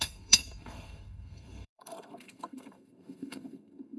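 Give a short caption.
A socket wrench working the seized, rusted lower shock-absorber mount of a 1965 VW Beetle: irregular clusters of sharp metal clicks and clanks.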